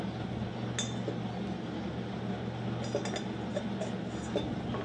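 Piston ring clinking against a Suzuki GS motorcycle's cylinder bore as it is pushed down and squared by hand to check its end gap: one sharp click about a second in and a cluster of small clinks around three seconds. A steady low hum runs underneath.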